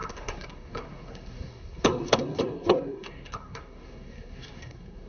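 A rubber mallet tapping a deep well socket set over the motor shaft, a handful of light, sharp strikes bunched about two seconds in, after a few faint clinks as the socket goes on. The taps drive a new shaft seal into its bore.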